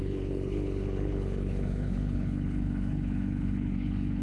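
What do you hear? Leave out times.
Kawasaki ZX-14's 1352 cc inline-four engine idling steadily on a cold start, at an even, unchanging pitch.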